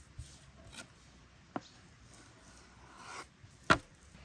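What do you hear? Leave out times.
Kitchen knife slicing raw beef on a wooden cutting board: sharp knocks and taps of the blade and meat against the board, about ten in all.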